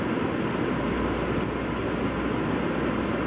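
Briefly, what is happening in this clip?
Bryant gas furnace blower fan running steadily after the unit is powered up.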